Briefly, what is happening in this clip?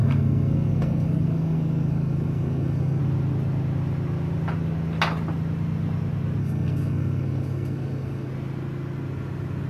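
Scattered sharp clicks and knocks of hand tools and plastic and rubber parts as the intake boot is pried off a dirt bike's throttle body.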